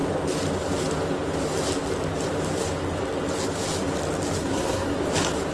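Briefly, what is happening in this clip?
Clear plastic packaging bag crinkling and rustling as it is handled, in irregular bursts, over a steady hum.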